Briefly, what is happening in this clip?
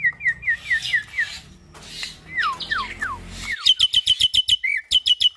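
Hybrid myna (Nias hill myna crossed with Asian pied starling) singing: fast runs of down-slurred whistles, rapid strings of repeated chirps and sharp clicks.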